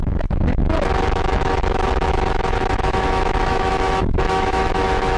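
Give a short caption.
Vehicle horn held down over loud driving rumble.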